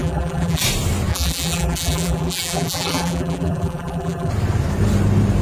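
Metal cake spatula scraping and tapping against frosting and the metal turntable plate: a quick series of short scrapes about a half to three seconds in, over a steady low hum.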